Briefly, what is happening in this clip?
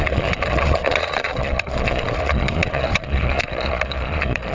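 Mountain bike riding fast along a dirt trail: wind buffeting the microphone, tyres rolling over the ground, and frequent sharp clicks and rattles from the bike jolting over bumps.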